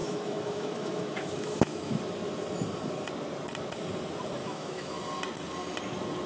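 TIG welding on stainless-steel tube: a steady, even hiss of the arc, with one sharp click about one and a half seconds in and a few fainter ticks.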